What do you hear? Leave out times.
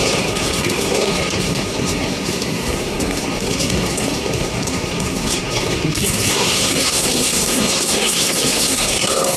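Tap water running and splashing onto a clear plastic car headlight lens as it is rinsed and rubbed by hand in a sink, with small knocks of the lens being handled.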